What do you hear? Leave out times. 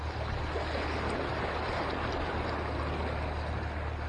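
Small sea waves washing and splashing against the concrete blocks of a seawall, swelling and easing in surges, over a steady low rumble.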